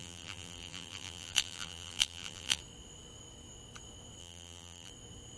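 A lighter being flicked to light a firework: several sharp clicks, three loud ones about one and a half to two and a half seconds in, over the steady trill of crickets.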